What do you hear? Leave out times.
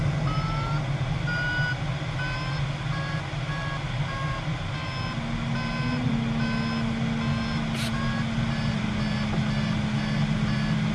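Glider's audio variometer.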